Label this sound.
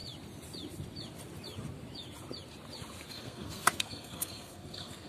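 cast net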